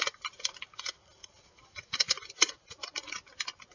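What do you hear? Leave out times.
Paper yeast packet crinkling and rustling as it is shaken and squeezed empty over a stainless steel bowl.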